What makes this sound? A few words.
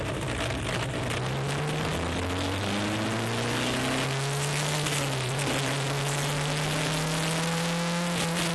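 race car engine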